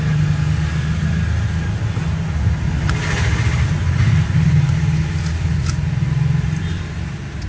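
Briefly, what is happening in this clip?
A low, steady engine-like rumble, with a few sharp clicks of a screwdriver working at the plastic casing of a Bluetooth speaker.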